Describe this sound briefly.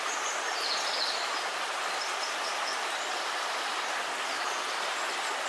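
A shallow river flows over stones with a steady, even rush of water. Short, high bird chirps come through now and then.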